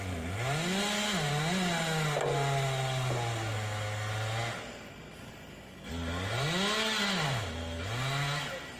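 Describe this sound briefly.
Chainsaw felling a large oak.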